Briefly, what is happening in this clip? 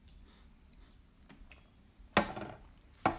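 Small porcelain tea cups and a glass pitcher handled on a wooden tea tray.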